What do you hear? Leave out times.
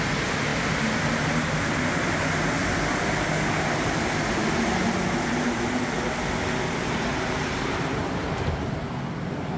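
Montreal Metro Azur rubber-tyred train pulling into the station, its motor whine falling in pitch as it brakes to a stop.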